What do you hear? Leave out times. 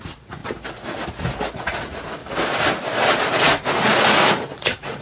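Cardboard packaging being handled.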